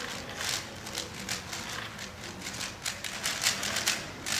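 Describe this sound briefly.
A 3x3 speedcube being turned very fast: a rapid, irregular clatter of plastic layers clicking.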